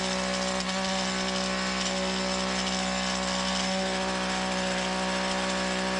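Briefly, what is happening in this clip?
Small gas engine of a lawn edger running steadily at high speed while edging, with a few brief dips in its note.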